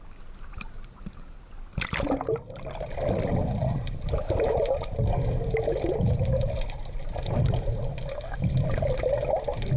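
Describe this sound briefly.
Sea water splashing and sloshing around a swimmer.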